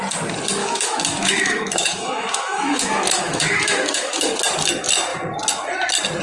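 Wire whisk beating a thick wheat-flour and semolina batter in a stainless steel bowl: the wires click sharply against the bowl about three times half a second in uneven runs, over a soft wet stirring sound.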